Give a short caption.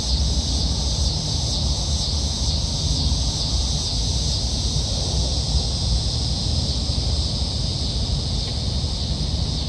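Steady chorus of insects, a high pulsing trill that carries on throughout, over a faint low rumble.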